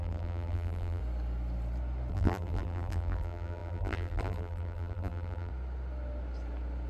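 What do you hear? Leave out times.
Skid steer loader's engine running steadily under load as it pushes and rolls a large log onto a sawmill track, with a few sharp knocks along the way.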